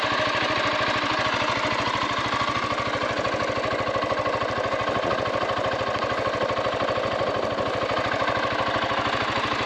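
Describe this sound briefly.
Zontes G155's single-cylinder four-stroke engine idling steadily.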